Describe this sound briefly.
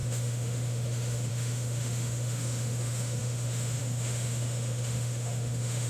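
Kimchi fried rice sizzling in a nonstick frying pan as a wooden spatula stirs and scrapes it, with occasional light ticks of the spatula on the pan, over a steady low hum.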